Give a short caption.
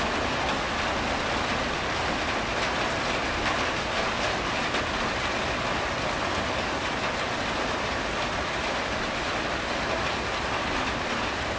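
Steady rain falling on a corrugated tin roof, with water streaming off the roof's edge.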